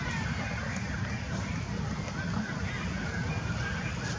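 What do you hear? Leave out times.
Outdoor background sound: a steady low rumble with faint, wavering high calls and a few soft clicks.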